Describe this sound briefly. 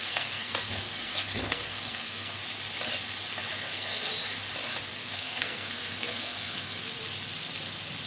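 Mung dal frying in hot mustard oil in a metal kadai, sizzling steadily with scattered pops and crackles.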